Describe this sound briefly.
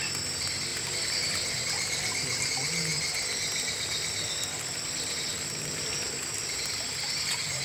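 Insects chirring steadily in swampy grass.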